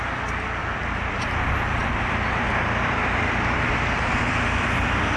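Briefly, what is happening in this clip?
Vehicle running close by.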